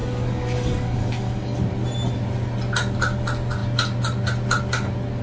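Steady low hum of an elevator car in motion. Between about two and a half and four and a half seconds in, a quick, even run of about nine sharp ticks sounds over it.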